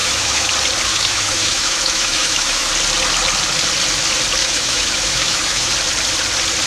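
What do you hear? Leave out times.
Small stream spilling over a low concrete weir into a shallow pool, splashing and trickling steadily.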